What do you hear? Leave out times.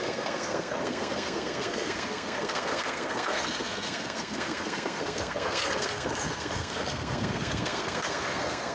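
Passenger train coaches rolling past close by, steel wheels clattering and clicking over the rails.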